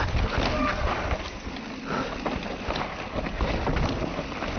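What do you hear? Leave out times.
Mountain bike riding down a dirt singletrack: the bike rattling and clattering over bumps, with wind rumbling on the microphone and a few brief squeaks.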